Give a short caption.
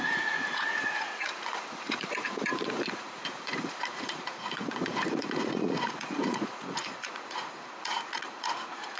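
Irregular metallic clicks and clinks of hand tools working the bolts of an LS engine mount.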